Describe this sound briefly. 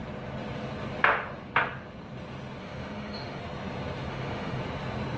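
A wooden spatula and a ceramic bowl knocking against a stainless steel pot as butter is scraped in.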